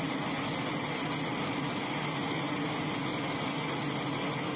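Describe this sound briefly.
Steady turbine whine and rush of AH-64 Apache helicopters running on deck.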